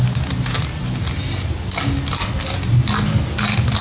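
Isaev's Fused Bi Clock, a bandaged 3x3 twisty puzzle, being turned by hand through a face-turn algorithm: a run of faint, irregular plastic clicks as its layers are turned.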